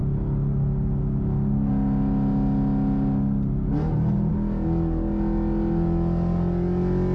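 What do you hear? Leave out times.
Chevrolet Camaro SS V8 heard from inside the cabin, droning steadily at freeway cruise.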